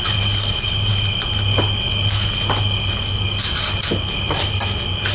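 Paper currency rustling and crinkling in short soft bursts as fingers fold and press creases into a dollar bill, with a few light ticks as the bill is handled.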